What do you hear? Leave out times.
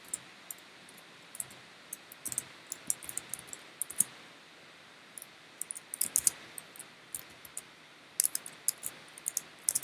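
Slow, uneven typing on a computer keyboard: single key clicks and short quick runs with pauses between them, over a faint steady room hum.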